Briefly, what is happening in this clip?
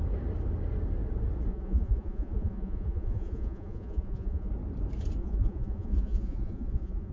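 Car road and engine noise heard from inside the cabin.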